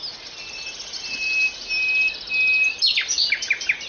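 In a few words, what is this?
songbird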